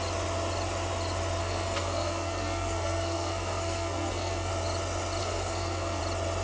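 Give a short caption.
Insects chirping in a steady, regular pulse over a constant low hum.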